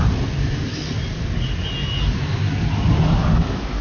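Roadside traffic passing close by: a steady rumble of engines and tyres that swells a little after three seconds in as a vehicle goes past, with a faint short high tone about halfway through.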